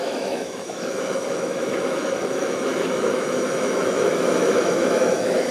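Handheld butane torch burning with a steady rushing roar, its flame played into a cheese wheel, growing slightly louder.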